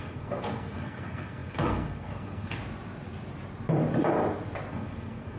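Knocks and bumps of hand cleaning in a shower and at a washbasin: a sharp knock about one and a half seconds in and the loudest pair of bumps about four seconds in.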